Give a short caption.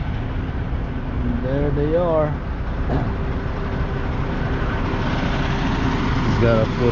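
Semi-truck's diesel engine idling with a steady low rumble.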